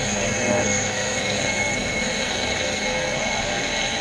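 Small DC motor of a servo trainer running steadily, with a constant whine and hum, while loaded by an eddy-current brake.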